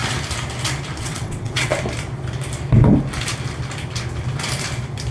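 Light clicks and rustling of a clear plastic container of cotton pads being handled and opened, with one short, loud thump about two and a half seconds in, over a steady low hum.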